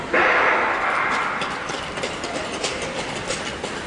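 Starting shot for a speed-skating race: a sudden bang about a third of a second in that rings on in a large hall. It is followed by the skater's blades striking and scraping the ice in repeated strokes that come closer together.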